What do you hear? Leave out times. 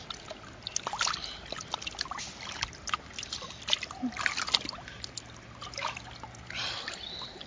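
Water splashing and trickling in a shallow stream as hands wash a gutted fish, with irregular splashes throughout.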